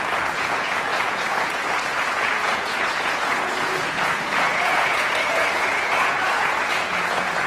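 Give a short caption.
Audience applauding steadily, a dense even clapping from a full hall.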